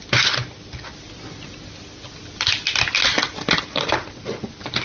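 Plastic packaging bag crinkling and rustling in the hands as a clear plastic phone case is taken out. There is a short rustle near the start, then a quick run of sharp crackles and clicks from about halfway.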